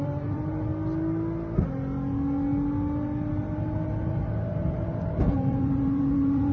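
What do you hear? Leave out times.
Sports car engine at full throttle in a roll race.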